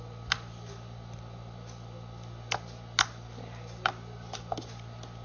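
Stiff, putty-like mint slime being pressed and poked with fingers, giving short sticky clicks and pops at irregular moments, about eight in all. A steady low hum underneath.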